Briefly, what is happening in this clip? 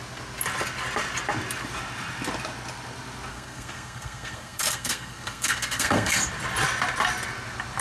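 Small metallic clicks, taps and scrapes of hands working a wire's spade connector onto a thermostat terminal on an Amana dryer's sheet-metal heater housing.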